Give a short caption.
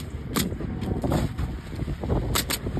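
Pneumatic roofing nailer firing nails into asphalt shingles: about seven sharp shots at uneven intervals, some in quick pairs. Wind rumbles on the microphone throughout.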